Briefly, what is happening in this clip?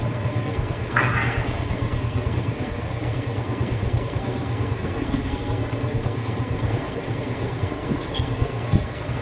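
Steady low engine rumble of street traffic or an idling vehicle.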